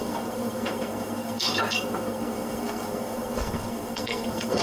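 Metal cutlery handled against a glass plate: a few light clicks and short scrapes, with one louder scrape near the end, over a faint steady hum.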